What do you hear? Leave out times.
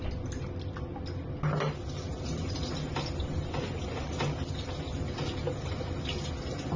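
Kitchen tap spraying water into a stainless steel mesh colander in a steel sink, with small clinks and clanks of the metal colander.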